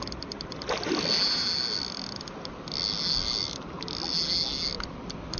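Spinning reel whirring in several stop-start spurts while a hooked trout is played on light line, with the fish splashing at the surface near the start.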